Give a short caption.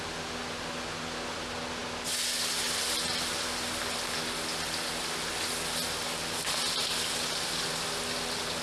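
Hot oil in a stainless steel karahi sizzling as sliced onions go in.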